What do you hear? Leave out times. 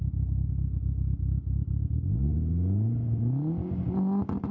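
Big-turbo Mitsubishi 4G63 engine of a first-generation Eagle Talon, heard at its exhaust tip. It idles with a low, pulsing rumble.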